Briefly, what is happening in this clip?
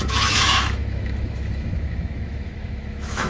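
Stiff sweeping brush scraping across gritty stone and dust in about ten separate strokes, over a small engine running steadily.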